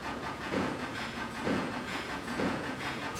Ln., Sec., Zhongyang Rd., Tucheng Dist., New Taipei City - Sound of the Factory
Outside the factory, Sound of the Factory
Zoom H4n +Rode NT4
19 December 2011, 11:41